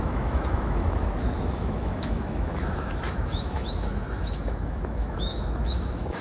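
Wind noise rumbling steadily on the microphone, with a few short, high bird chirps about halfway through.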